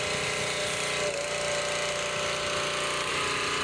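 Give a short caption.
Pressure washer running steadily under load while its wand sprays foam, a constant machine drone with the spray hiss over it.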